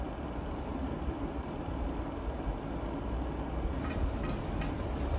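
Steady low background hum of a kitchen, with a chef's knife striking a plastic cutting board several times, about two strikes a second, in the last two seconds.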